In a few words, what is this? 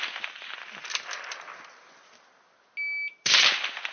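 rifle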